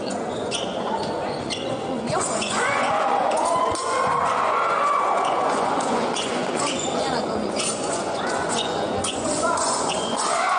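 Épée fencers' footwork on the piste, with sharp stamps and knocks and the clicks of blades touching, echoing in a large hall.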